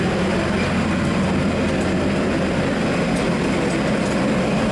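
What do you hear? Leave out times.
Steady vehicle noise: a low engine and tyre rumble with an even hiss above it, holding level throughout.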